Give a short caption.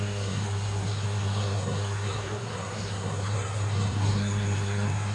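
Neighbourhood outdoor ambience: a steady low hum.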